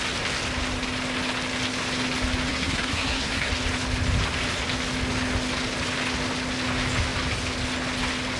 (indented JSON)
{
  "title": "wülfrath, abbaugelände fa rheinkalk, kieseltranspo - wülfrath, abbaugelände fa rheinkalk, kieseltransport",
  "date": "2008-06-24 22:38:00",
  "description": "früjahr 07 nachmittags kieseltransport auf transportband in europas grösstem kalkabbaugebiet - hier direkt - monoaufnahme\nproject: :resonanzen - neandereland soundmap nrw - sound in public spaces - in & outdoor nearfield recordings",
  "latitude": "51.30",
  "longitude": "7.01",
  "altitude": "168",
  "timezone": "Europe/Berlin"
}